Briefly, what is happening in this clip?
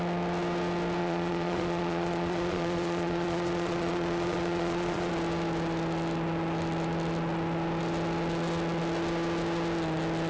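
HobbyKing SkyEye FPV plane's electric motor and propeller, heard from the onboard camera.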